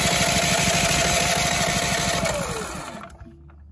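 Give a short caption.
Onan P4500i generator engine being spun by its starter with the spark plug out of the head, a spark test.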